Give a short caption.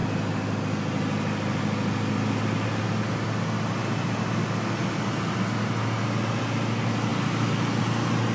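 Single-engine light aircraft's piston engine and propeller running steadily at takeoff power, heard inside the cockpit, through the takeoff roll and climb-out.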